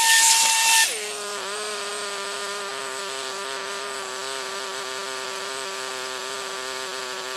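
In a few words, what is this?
power tool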